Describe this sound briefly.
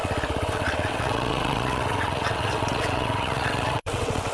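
Motorcycle engine running steadily at low speed, a rapid even firing beat, as the bike picks its way over a rocky dirt track.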